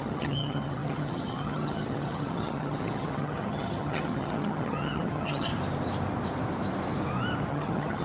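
Japanese macaques giving many short, high, arched coo calls, scattered through a steady background hiss.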